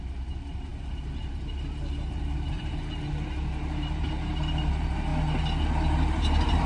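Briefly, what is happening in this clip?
Vintage motor railcar approaching with its engine running. The engine note grows steadily louder as it draws near.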